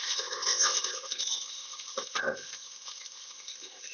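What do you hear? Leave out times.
Chopped onions sizzling in hot oil in a metal pressure cooker pot, with a metal spoon clinking and scraping against the pot as they are stirred.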